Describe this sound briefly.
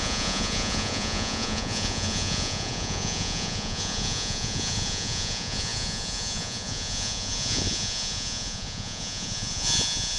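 Two Clyde-EMD diesel locomotives, T class T377 and B class B80, running light at low speed.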